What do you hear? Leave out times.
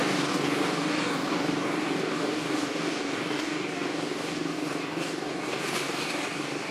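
A motor vehicle's engine droning and fading steadily as it moves away.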